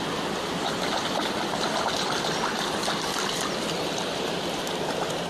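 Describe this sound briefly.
Shallow stream running steadily over a stony bed, with a puppy's paws splashing as it wades through the water.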